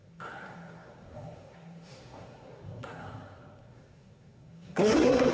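Celluloid table tennis ball clicking faintly off paddles and table during a rally, over a steady low hum, then a sudden loud burst of sound about five seconds in as the point ends.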